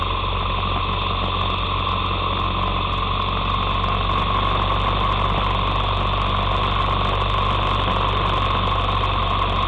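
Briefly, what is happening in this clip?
Harley-Davidson Sportster 883's air-cooled V-twin running steadily under way on the open road.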